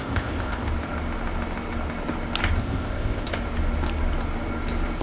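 A handful of faint, scattered clicks from a computer keyboard and mouse in use, over near silence.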